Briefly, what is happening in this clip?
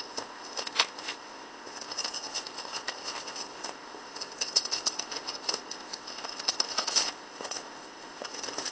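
Small hand tool scraping and picking at a two-stroke engine's crankcase half. It makes irregular light clicks and short bursts of scratching, over a faint steady hum.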